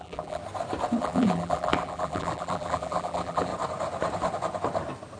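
Carrots being grated by hand on the coarse side of a box grater: quick rasping strokes in steady succession.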